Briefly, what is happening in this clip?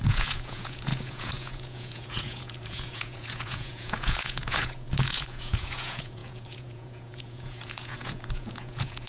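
Hands squeezing, stretching and pressing a sticky purple slime, giving irregular crackles and sharp wet clicks, with a steady low hum underneath.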